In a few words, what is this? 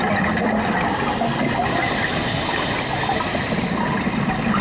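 scuba bubbles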